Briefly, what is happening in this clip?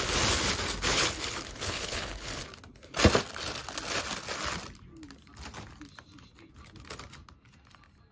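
Thin plastic bag crinkling and rustling as hands rummage through mandarin oranges inside it.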